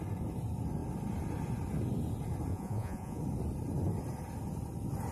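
Diesel engine of a heavy MAZ six-wheel-drive truck running steadily under load as the truck crawls through deep mud and slush pulling a loaded lowboy trailer.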